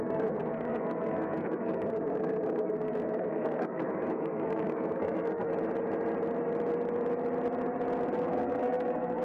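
MAN SL 202 city bus's diesel engine running steadily with a strong droning note. The pitch sags a little about halfway through, then climbs slowly toward the end as the engine picks up revs.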